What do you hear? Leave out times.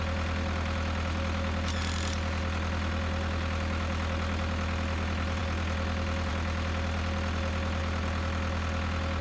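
Caterpillar 3304 four-cylinder diesel of a Cat D3C bulldozer idling steadily.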